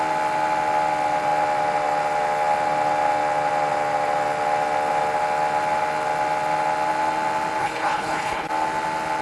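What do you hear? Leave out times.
O.S. FT-120 Gemini II twin-cylinder four-stroke glow engine of a model plane, heard from the onboard camera, running steadily at cruise throttle.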